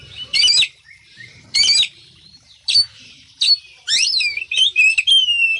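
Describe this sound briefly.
Oriental magpie-robin singing vigorously: a rapid string of loud, varied phrases, sliding whistles mixed with a few harsh, raspy bursts, ending on a longer falling whistle.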